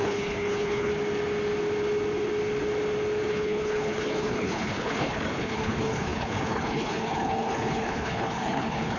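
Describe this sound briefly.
KTM Duke 250 single-cylinder four-stroke engine running under way, over the rushing noise of wind and road.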